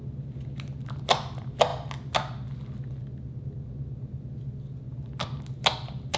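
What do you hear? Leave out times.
Slime being pressed and stretched by hand, with trapped air popping out in sharp pops.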